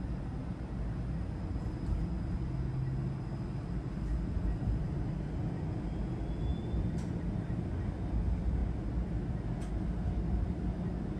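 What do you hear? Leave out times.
Inside a low-floor streetcar running along its tracks: a steady low rumble.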